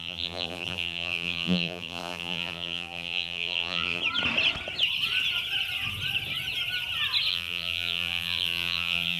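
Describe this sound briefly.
A crowd of day-old broiler chicks peeping nonstop, many high chirps overlapping into a steady chorus.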